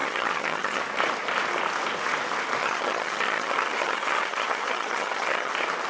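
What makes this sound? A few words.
applause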